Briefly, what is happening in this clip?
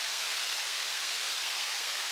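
Steady rushing of the fast-flowing Brooks River's rapids below Brooks Falls: an even hiss, unchanging throughout.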